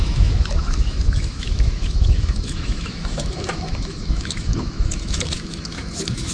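Low rumbling wind and water noise around a small boat at sea, with scattered light clicks and ticks, more of them in the second half, as a small fish on a metal jig is lifted from the water on a spinning rod.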